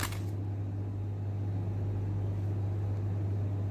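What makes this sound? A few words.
machine hum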